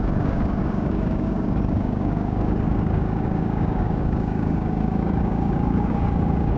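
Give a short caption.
Go-kart engine running at racing speed from the driver's seat, its note rising and falling again and again, over a steady low rumble.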